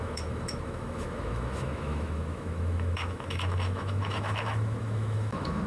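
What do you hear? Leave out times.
Small hammerstone working the edge of an obsidian biface held on a leg pad: a run of light clicks.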